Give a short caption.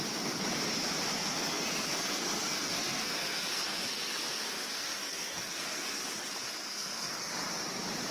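Small sea waves breaking and washing up a shallow sandy shore.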